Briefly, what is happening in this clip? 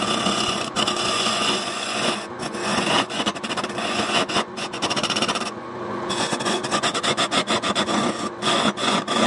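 Wooden blank spinning on a belt-driven lathe, the motor running steadily while a hand-held turning tool scrapes and cuts the wood with many small clicks.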